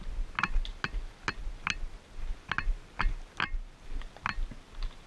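Shod horse hooves walking over loose rock and gravel: sharp, uneven clacks and crunches, about two a second.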